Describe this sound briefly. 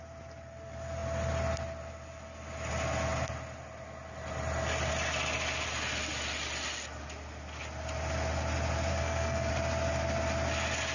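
A tractor engine runs steadily under load, driving a Case shingle mill by a flat belt as it saws cedar blocks into shingles.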